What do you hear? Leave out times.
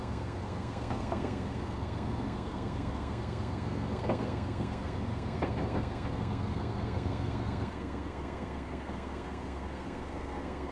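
A sailboat's 38-year-old inboard engine running steadily as the boat motors along, a low even hum.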